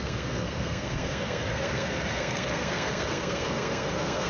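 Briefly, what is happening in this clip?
Steady wash of sea surf against a rocky shore.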